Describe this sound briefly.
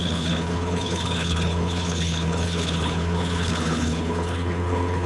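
Ventrac tractor engine running hard, driving a KC220 stump grinder's cutter wheel.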